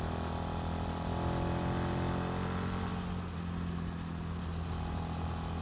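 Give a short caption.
Benelli TNT 125's single-cylinder four-stroke engine running under way.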